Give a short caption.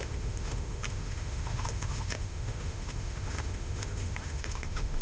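Steady low wind rumble on the microphone with light water lapping and a few small knocks.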